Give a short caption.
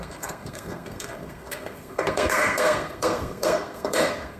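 Metal clicking and clinking as a spanner works a bolt loose from a steel bracket bolted across a truck door gap.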